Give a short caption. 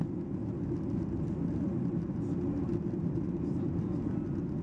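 Steady low roar of a Boeing 737-800's CFM56 turbofan engines and rushing airflow, heard inside the passenger cabin during the climb after take-off.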